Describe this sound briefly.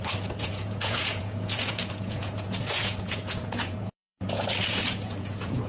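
Hands patting and pressing minced meat flat on parchment paper.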